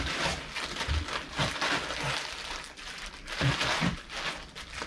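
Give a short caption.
Plastic poly bags crinkling and rustling in an irregular run as packaged items are handled and pulled open.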